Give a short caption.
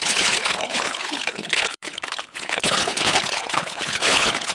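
Many snail shells clattering and rattling against each other and the metal basin as a large batch of snail salad is stirred and tossed with a metal ladle, a dense run of small clicks.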